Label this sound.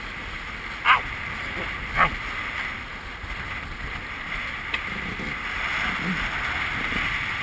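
sailboat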